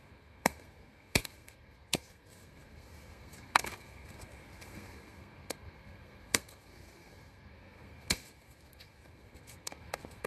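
DeWalt 20 oz camper's axe chopping dry wood into kindling: about eight sharp separate chops roughly a second apart, the loudest about three and a half seconds in, then a quick run of lighter taps near the end.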